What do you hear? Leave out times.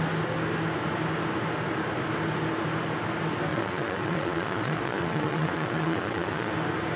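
Steady mechanical hum with a constant low drone from the mirror-cleaning booth's equipment.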